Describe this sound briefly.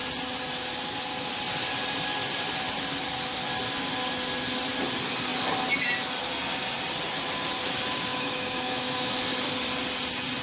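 Woodmaster CNC router-bit contour cutter milling scroll-shaped parts out of stacked wooden boards: a steady high-speed spindle whine over the hiss of the bit cutting through wood. A few brief knocks come through along the way.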